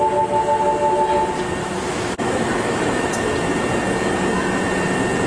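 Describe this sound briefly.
Hankyu Kyo-train Garaku electric train at a station platform.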